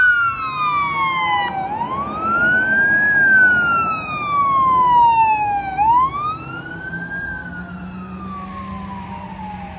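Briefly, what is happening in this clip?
Ambulance siren in wail mode.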